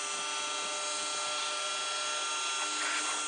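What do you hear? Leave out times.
Ryobi 1600 PSI electric pressure washer running with a steady motor whine and the hiss of its water jet spraying a car's bodywork.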